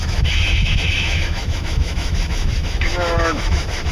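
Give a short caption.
Sandpaper rubbed by hand along a fiberglass boat pontoon hull, steady rasping strokes.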